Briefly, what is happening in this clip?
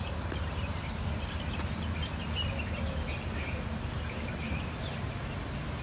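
Many small birds chirping over a steady low rumble of city traffic, with a thin steady high tone underneath.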